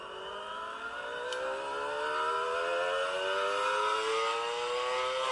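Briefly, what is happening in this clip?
Kawasaki Ninja ZX-25R's 250cc inline-four engine revving very high, its pitch climbing steadily.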